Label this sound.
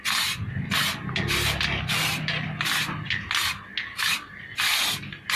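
spray can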